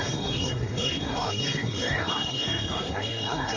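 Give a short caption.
Motorcycle engine running steadily at speed close by, with people shouting over it at intervals.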